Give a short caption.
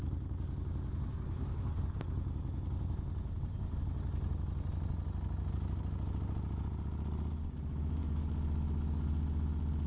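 Car engine and road noise heard inside the cabin while driving at highway speed.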